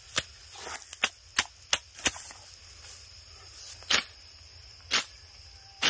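Sharp woody cracks of sticks and brush being broken up for a campfire: a quick run of cracks for about three seconds, then a few single ones about a second apart.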